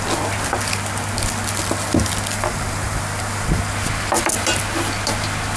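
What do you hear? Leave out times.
Handling of a round metal watch tin and its contents: scattered light knocks and clinks as the lid comes off and things are set down on a wooden table.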